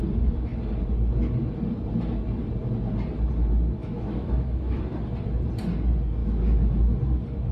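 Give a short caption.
Ride noise heard inside a moving 2008 Stadler diesel commuter train: a steady low rumble of engine and wheels on the rails, with scattered clicks from the running gear.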